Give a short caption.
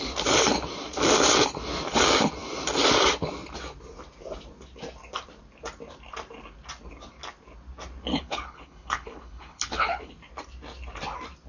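A person eating noodles in soup: wet chewing and lip-smacking clicks throughout.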